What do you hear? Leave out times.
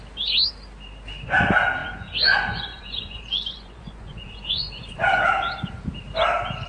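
Eurasian jay fledgling calling loudly, the begging calls it uses to signal its parents.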